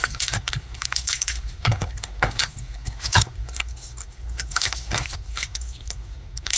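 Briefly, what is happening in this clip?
Hands handling paper packets and plastic packaging, with paper and cellophane rustling and crinkling and small taps as items are set down.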